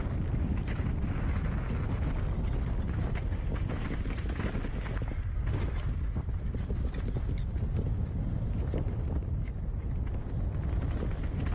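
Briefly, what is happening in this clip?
Heavy wind buffeting on the microphone, a continuous rumble with irregular knocks and rattles, as from a camera carried on a fast ride down a rough dirt track.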